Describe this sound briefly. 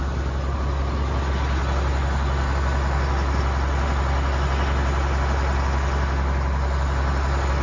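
Case IH 2388 combine running steadily under harvest load, a loud, unchanging low drone with a hiss of machinery noise above it.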